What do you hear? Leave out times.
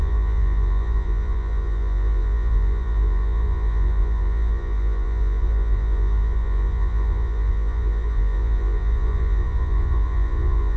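Hand-made gel-fired live-steam model tug running under way, heard from on board: a loud, steady drone with a low hum and a constant whine above it that does not change over the whole stretch.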